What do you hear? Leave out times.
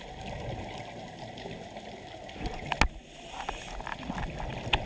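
Scuba diver's regulator breathing heard underwater.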